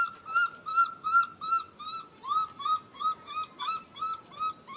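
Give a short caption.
Baby macaque crying.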